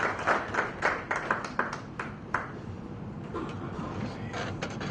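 Audience applause in a hall, dense at first and dying away after about two and a half seconds to a few scattered claps.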